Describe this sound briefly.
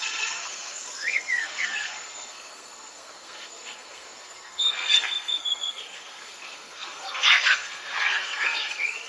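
Songbirds calling and chirping again and again, in short chirps, trills and rising and falling whistles, over the steady rush of a small forest stream cascading over rocks.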